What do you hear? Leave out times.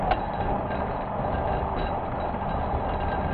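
Drill boring out the hole in a small steel scissor-mount clamp to take a 15 mm rod.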